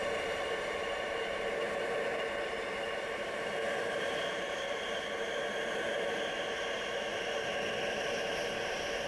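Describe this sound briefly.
Steady wind-like rushing hiss for tinnitus sound therapy, its noise gathered in several bands from low to high and swelling and easing gently without a break.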